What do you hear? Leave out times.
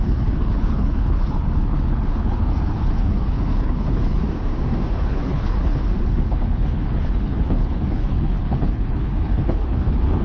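Car being driven at road speed, heard from the driver's seat: a steady low rumble of engine, tyres and wind.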